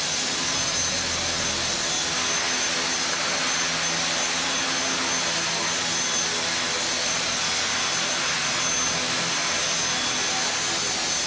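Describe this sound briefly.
HK450GT Pro 450-size flybarless electric RC helicopter hovering: a steady high-pitched whine from its brushless motor and gears over the whoosh of the spinning rotor blades, holding an even level throughout.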